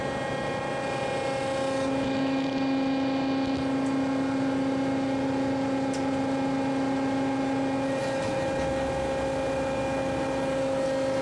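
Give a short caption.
Electric drive motors of a large forklift battery changer running with a steady, many-toned whine and hum.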